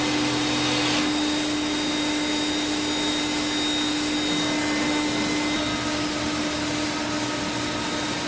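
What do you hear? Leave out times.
Laguna CNC router running, its spindle holding one steady tone over a loud, even rush of air as the head travels over the vacuum table.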